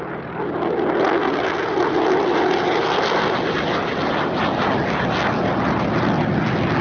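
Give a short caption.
F-35 fighter jet making a low pass. Its jet engine noise builds steadily.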